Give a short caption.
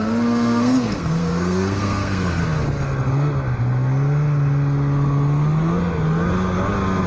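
Polaris snowmobile engine running hard while the sled is ridden through deep powder.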